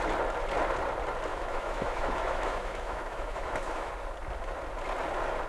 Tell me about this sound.
Soundscapes > Indoors
Rain falling on a skylight
Short recording of rain falling down on my skylight.